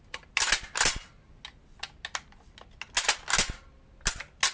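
Pump action of an Aksa T12 bullpup 12-gauge shotgun being racked back and forth by hand: a series of sharp metal clacks, loudest about a second in and again around three and a half seconds in.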